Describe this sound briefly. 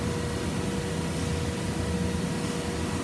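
Large horizontal boring mill running under power: a steady machine hum with a constant mid-pitched whine.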